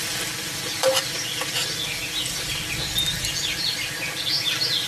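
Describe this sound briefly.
Birds chirping and singing in the background, with a few sharp metallic clinks of a utensil against camp cookware.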